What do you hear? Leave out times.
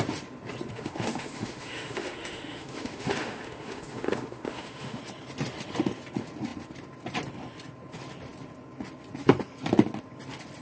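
Ferrets scrabbling and digging in a plastic wading pool heaped with snow: irregular scratches, knocks on the plastic and soft crunching of snow, with brief clusters of louder knocks.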